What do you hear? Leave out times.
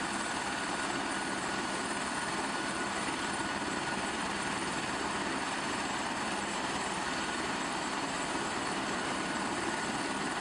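Eurocopter AS350 Écureuil helicopter running on the ground with its rotor turning: a steady, loud rush of rotor and turbine noise with a thin, high turbine whine over it.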